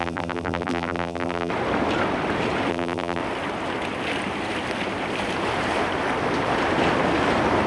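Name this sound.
waves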